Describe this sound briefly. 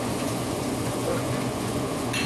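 Fried rice sizzling on a teppanyaki griddle as it is stirred, with a few sharp clicks of metal utensils against the steel griddle.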